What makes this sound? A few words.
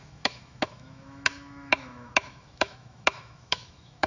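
wood chopping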